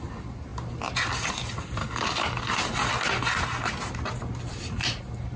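Pages of a picture book being turned: faint paper rustling and crackling over a couple of seconds, then one sharper crackle near the end.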